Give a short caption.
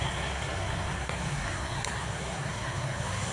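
Steady low rumble.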